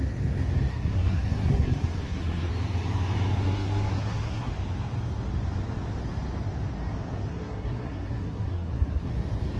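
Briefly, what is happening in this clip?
Steady outdoor rumble of road traffic mixed with the distant jet engines of an Airbus A320 on approach.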